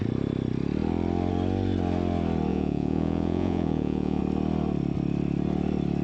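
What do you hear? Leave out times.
Pit bike's single-cylinder engine running under throttle, pulling through deep snow, its pitch wavering up and down with the throttle. A few brief scrapes and knocks break in along the way.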